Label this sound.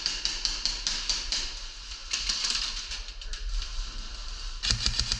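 airsoft gun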